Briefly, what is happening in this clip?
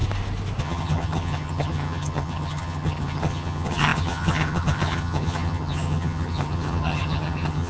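Hoofbeats of a horse cantering on arena sand and jumping a small fence, heard as scattered soft knocks over a steady low rumble, with faint voices in the background.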